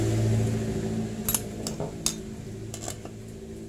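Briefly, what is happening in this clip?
Metal clinks and knocks of small four-stroke generator engine parts (aluminium crankcase, crankshaft, gears) being handled and fitted together by hand, scattered and irregular.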